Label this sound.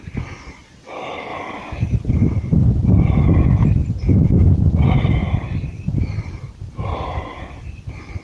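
breathing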